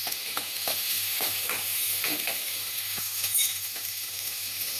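Chopped onions and tomatoes sizzling in hot oil in a metal kadhai, with a spatula scraping and tapping against the pan in a run of quick strokes through the first few seconds. The sizzle carries on steadily underneath.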